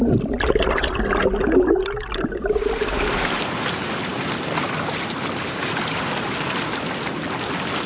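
Muffled underwater bubbling and swishing of a swimmer's strokes, with wavering bubble tones. About two and a half seconds in it cuts to the steady, even wash of wind and sea water at the surface of the open sea.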